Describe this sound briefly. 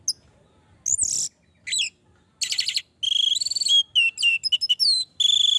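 Orange-headed thrush (anis merah) singing.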